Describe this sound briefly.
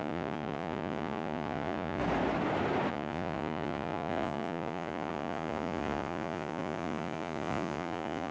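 Kawasaki R62 subway train running on an elevated steel viaduct: a steady rumble and rattle of wheels on rail that slowly fades as the train pulls away around a curve.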